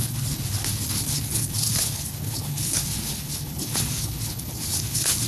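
Lemongrass leaves rustling as they are picked by hand from the clump, with a handful of sharp snaps and tears about a second apart. A steady low hum runs underneath.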